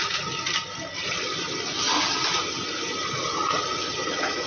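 Water running from a kitchen tap into the sink while dishes are being rinsed, a steady rush.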